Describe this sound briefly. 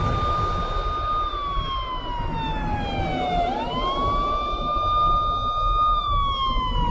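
Emergency-vehicle siren in a slow wail.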